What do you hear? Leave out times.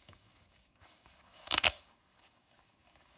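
Handling sounds from a Pentax PC-3000 compact film camera and its soft case.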